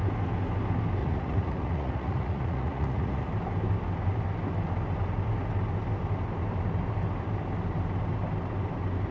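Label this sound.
boat engine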